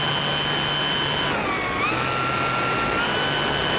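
Durafly Tundra RC plane's electric motor and propeller whining in flight, picked up by the onboard camera with a rush of air. The pitch dips about one and a half seconds in as the motor slows, climbs back half a second later, and steps up again near the end.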